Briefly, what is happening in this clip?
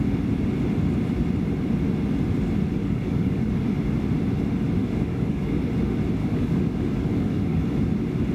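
Steady cabin noise inside a Boeing 737-800 on final approach: a low rumble of airflow and its CFM56 engines.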